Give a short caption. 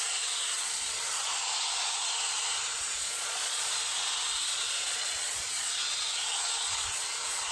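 One-step hot air brush (hair dryer brush) running steadily.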